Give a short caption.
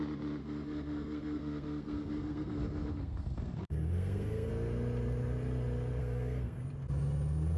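Duramax 6.6 L V8 turbo-diesel pickup engine revving hard, in several short clips joined by abrupt cuts.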